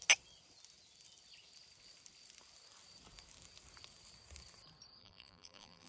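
Two glasses of beer clinked together once in a toast, a single sharp clink. After it comes quiet outdoor background with a faint, steady, high-pitched hum of insects.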